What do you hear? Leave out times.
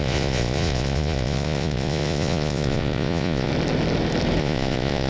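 Sport bike engine running steadily at cruising speed, heard close from a microphone mounted on the bike.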